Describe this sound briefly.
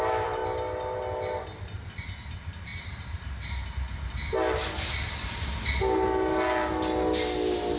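Amtrak passenger train led by GE P42DC diesel locomotives sounding its multi-tone air horn in a series of blasts.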